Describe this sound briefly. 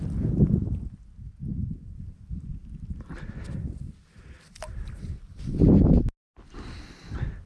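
Handling noise on the ice: clothes rustling and snow crunching as an ice angler kneels over a hole and pulls a fishing line up by hand.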